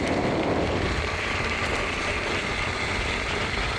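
Electric skateboard rolling along an asphalt path: a steady rumble of the wheels on the pavement mixed with wind rushing over the phone's microphone. The sound swells briefly in the first second.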